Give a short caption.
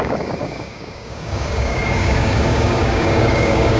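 Jet airliner engines running.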